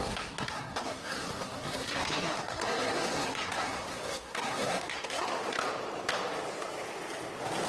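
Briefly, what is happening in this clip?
Skateboard wheels rolling steadily.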